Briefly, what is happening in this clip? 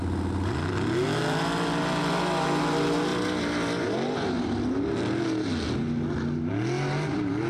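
Tuff-truck engine running hard and revving over and over.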